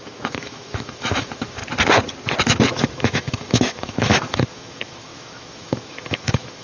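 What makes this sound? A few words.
handling noise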